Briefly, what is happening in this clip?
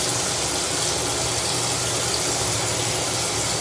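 Bathroom sink tap running in a steady rush, under a low steady hum.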